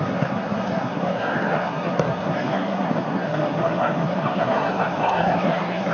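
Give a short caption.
Ambience of a professional football match played in a near-empty stadium.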